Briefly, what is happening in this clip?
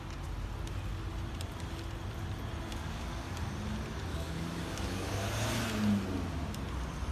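Street traffic.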